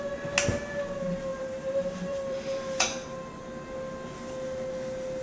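A steady, slightly wavering hum holds on one pitch, broken by two sharp clicks, about half a second and three seconds in.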